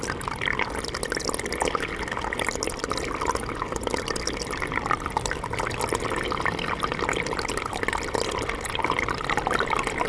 Source-Seine, France - Seine spring
The Seine river is 777,6 km long. This is here the sound of the countless streamlets which nourish the river. Water gushes from holes near every walk path.